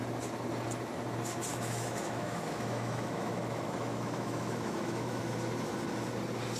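Steady low hum of room noise, like a fan running, with a few faint light clicks.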